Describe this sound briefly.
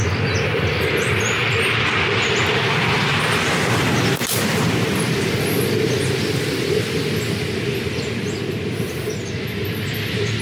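Flat-band slingshot firing clay balls at aluminium soda cans.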